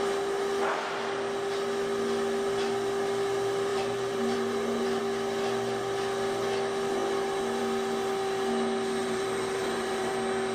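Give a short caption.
A machine running steadily, with a constant mid-pitched whine over a low hum that fades in and out.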